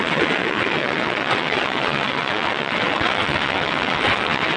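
Floodwater rushing in a steady, unbroken stream of noise, from water running high after extremely heavy rain.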